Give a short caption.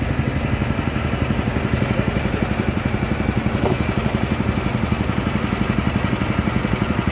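Large stationary engine driving a pond water pump, running steadily with a fast, even throb.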